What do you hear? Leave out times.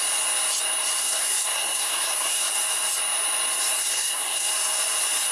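Vintage Karger lathe running steadily with a high whine, while abrasive paper rubs against the spinning drill-chuck arbor to polish its taper.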